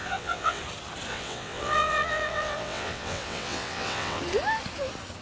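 A plastic sled sliding over packed snow with a scraping hiss, as the riders call out. There is one long held 'ahh' about one and a half seconds in and a rising cry near the end.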